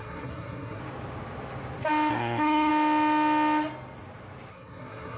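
Train horn sounded in one steady blast of about two seconds, starting about one and a half seconds in, over the steady running noise of the train heard from inside the locomotive cab.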